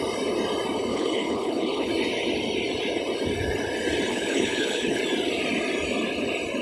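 Mountain river rapids rushing over and around boulders: a steady, unbroken rush of whitewater.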